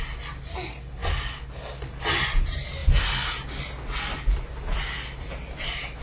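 Children breathing hard in short gasps and puffs while wrestling, with scuffling and dull thumps of bodies on the carpet.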